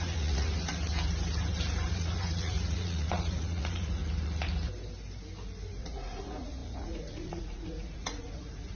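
Thinly sliced onions frying in hot oil in a wok to make birista, a steady sizzle that drops in level about halfway through. A metal slotted spatula stirs them, clinking against the pan a few times.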